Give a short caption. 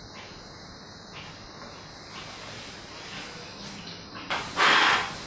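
A candle being blown out: a short puff of breath.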